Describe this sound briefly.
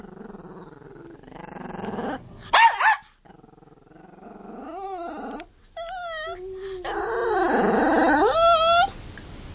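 Miniature fox terrier 'talking': a long run of wavering, rising-and-falling whines and howls mixed with rough growly grumbles and a few short, sharp yips.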